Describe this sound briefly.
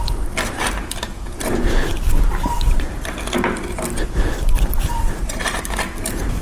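Hand-operated sheet-metal shrinker biting into a strip of sheet steel.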